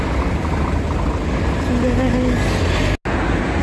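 Steady road traffic noise from cars and vans passing on a busy street: the rumble of engines and tyres. The sound cuts out completely for a moment just over three seconds in.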